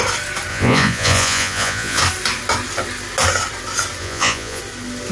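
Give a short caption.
A metal spoon stirring chicken gizzards with onions in a stainless-steel pot, giving scattered clinks, knocks and short scrapes against the pot over a light sizzle of frying.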